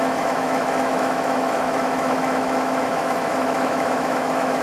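IMSAI 8080 microcomputer running, its cooling fan and power supply giving a steady whir with a constant hum.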